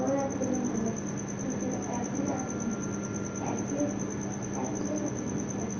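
Leather skiving machine running: a steady hum with a thin high-pitched whine over it, and faint voices in the background.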